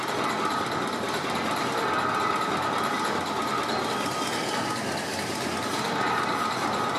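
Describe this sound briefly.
Vintage stationary engine and the belt-driven geared plunger pump it powers, running together with a steady mechanical clatter.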